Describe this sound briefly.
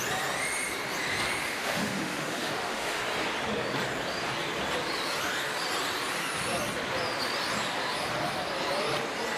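Several 1/10-scale electric 2WD short-course RC trucks racing on an indoor track: their motors whine, rising and falling in pitch as they accelerate and brake, over a steady bed of noise.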